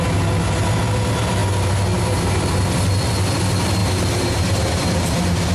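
Norfolk Southern diesel freight locomotives passing close by, their engines running with a loud, steady low drone over the rumble of the train.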